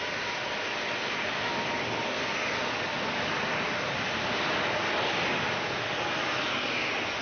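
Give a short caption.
Boeing 777-200's twin jet engines at takeoff thrust as the airliner accelerates down the runway, lifts off and climbs away: steady, loud jet noise with a faint thin whine over it.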